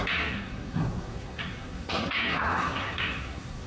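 Snooker cue tip striking the cue ball, followed by sharp clicks of balls colliding and a longer rattle about two seconds in as a ball drops into a pocket.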